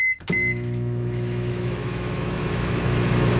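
Microwave oven keypad beeping three quick times, then the oven starting and running with a steady hum that swells slightly before cutting off suddenly.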